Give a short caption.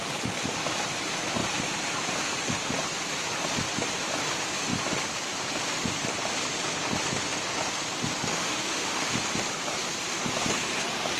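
Water gushing and splashing out of the waste valve of a homemade PVC hydraulic ram pump, with a regular pulsing as the valve cycles, plainer in the latter half.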